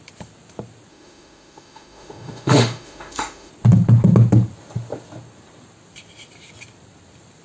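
Knocks from handling the disassembled Tokyo Marui M9 electric airsoft pistol on a work mat. One knock comes about two and a half seconds in, then a quick run of five or six knocks a second later, and a few faint clicks after.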